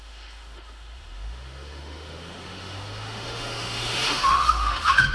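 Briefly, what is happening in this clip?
A car's engine, heard from inside the cabin, rises in pitch as it accelerates.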